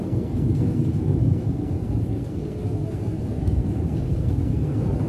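Low rumble of distant thunder, swelling to its loudest about one and a half seconds in and then settling into a steady roll.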